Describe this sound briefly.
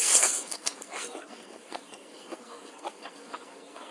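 Close-up eating sounds from a person eating rice and chicken curry by hand: chewing with many small wet mouth clicks and smacks.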